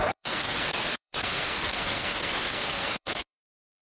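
Static hiss in stretches with short dropouts, like an untuned TV, cutting off suddenly about three and a half seconds in.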